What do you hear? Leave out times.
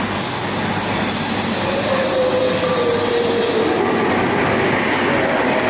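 Steady industrial machinery noise in a metal workshop.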